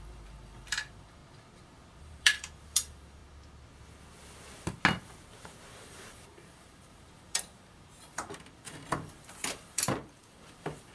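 Metal parts clinking and tapping: a dozen or so sharp clicks at irregular intervals as an aftermarket brake disc and its washers are handled and fitted onto an ATV wheel hub's studs.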